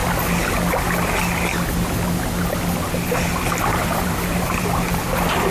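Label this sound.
water lapping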